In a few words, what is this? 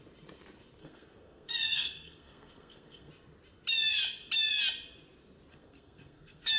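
blue jay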